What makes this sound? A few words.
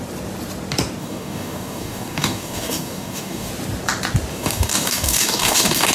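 card pack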